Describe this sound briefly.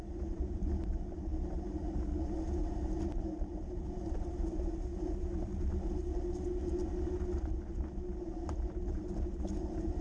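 Fat bike rolling along a grassy dirt track: a steady hum and rumble from the wide tyres, with wind buffeting the camera microphone and scattered clicks and rattles over bumps.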